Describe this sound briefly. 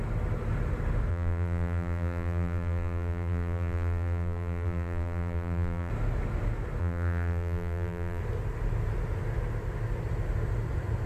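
1967 Chevy pickup truck on the move: a steady, continuous rumble of engine and road noise with no changes in pace.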